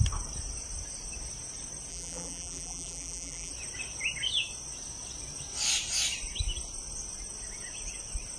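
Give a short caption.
Steady high-pitched drone of insects.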